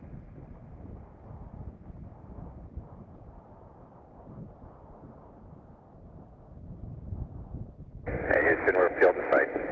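A faint, steady rushing hiss, then, about seven and a half seconds in, a loud burst of thin, telephone-like radio voice traffic with a few clicks, as heard on a spacecraft air-to-ground radio loop.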